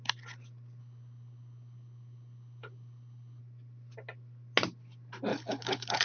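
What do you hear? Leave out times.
Trading-card pack wrapper crinkling and tearing as it is opened by hand: a few faint clicks.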